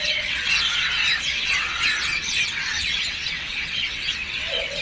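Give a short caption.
Many songbirds singing together: a dense, steady chorus of overlapping chirps.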